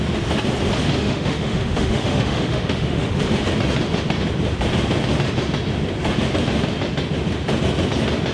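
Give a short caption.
Loaded coal hopper cars of a CSX train rolling across railroad diamond crossings, their wheels clattering over the crossing frogs in a steady, unbroken run of passing cars.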